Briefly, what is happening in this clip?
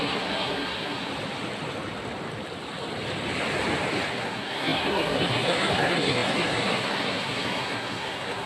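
Sea waves breaking and washing up over a pebble beach.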